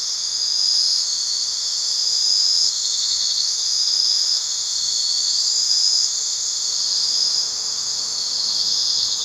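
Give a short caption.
Night chorus of autumn insects.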